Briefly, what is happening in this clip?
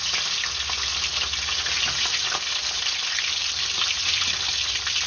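Whole apahap (Asian sea bass) lowered into hot oil in a wok.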